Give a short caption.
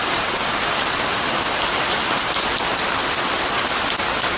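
Steady rain on window glass: an even hiss with many small, sharp drop ticks.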